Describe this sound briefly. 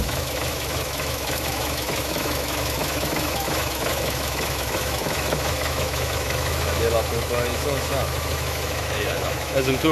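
Renault Symbol 1.2 petrol engine idling steadily while it is being checked with a pressure gauge for a hard-starting fault.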